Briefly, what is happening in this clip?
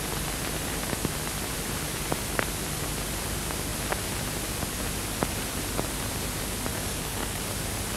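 Steady hiss of an old film soundtrack with faint scattered clicks and pops.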